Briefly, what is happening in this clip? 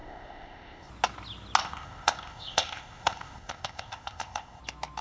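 A series of sharp clicks.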